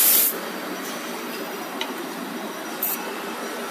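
Steady running noise of workshop machinery, with a short loud hiss in the first half second.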